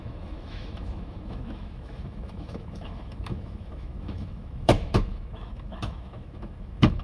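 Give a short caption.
Scattered sharp clicks and knocks from the Audi A5 door's window trim strip being worked loose along the top edge of the door, over a steady low hum.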